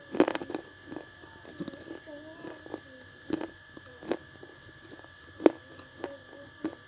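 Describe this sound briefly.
Red slate pencil blocks bitten and chewed close to an earphone microphone: sharp, brittle crunches at irregular intervals, with a steady high whine underneath.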